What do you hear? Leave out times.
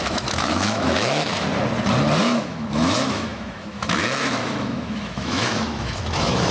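Rock bouncer buggy's engine revving hard over and over, its pitch rising and falling as the driver blips the throttle, under load while clawing up a rocky hill climb, with short sharp cracks and bangs mixed in.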